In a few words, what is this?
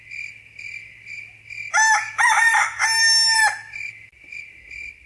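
cricket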